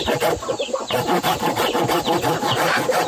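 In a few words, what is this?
hand saw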